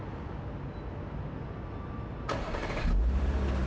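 Car engine starting: a brief burst of starter noise about two and a half seconds in, then the engine catches and runs with a steady low hum. Before it, a faint steady rumble.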